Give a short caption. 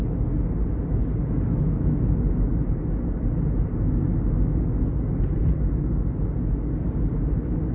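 Steady low rumble of a car driving, heard from inside the cabin: tyre and engine noise on an asphalt road.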